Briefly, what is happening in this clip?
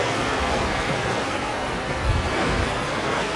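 Sea surf washing onto a rocky shore: a steady rush of breaking waves.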